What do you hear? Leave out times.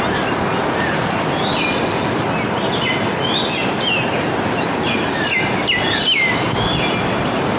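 Birds chirping in several short flurries over a steady rushing background noise.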